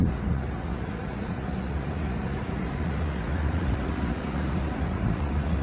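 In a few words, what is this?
rumble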